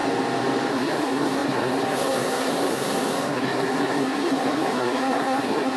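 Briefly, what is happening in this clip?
A small electric motor runs steadily with a humming whine, and four short hisses break in over it.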